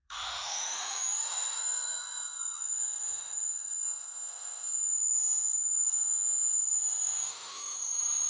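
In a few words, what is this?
angle grinder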